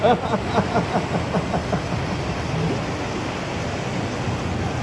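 A child's high voice speaks for about the first two seconds, then only a steady hiss of room noise remains.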